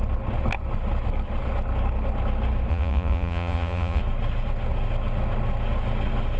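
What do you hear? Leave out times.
Ride noise from a GoPro on a scooter's handlebar mount while riding: the steady low rumble of the scooter's engine mixed with wind on the microphone. A few sharp knocks come from the shaky camera mount.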